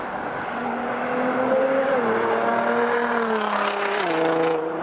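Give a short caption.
Nissan GT-R R35's twin-turbo V6 through an Armytrix valvetronic exhaust, accelerating hard as the car drives past.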